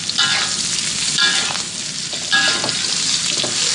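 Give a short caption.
Green chillies, dried anchovies and onion sizzling in hot oil in a wok as they are stir-fried.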